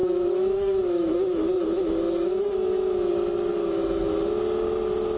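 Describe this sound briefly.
FPV drone's electric motors and propellers, heard through its onboard camera.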